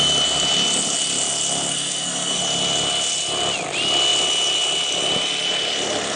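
Electric fillet knife running with a steady high whine as it slices a striped bass fillet off the skin. About four seconds in the motor cuts out for a moment, then starts again.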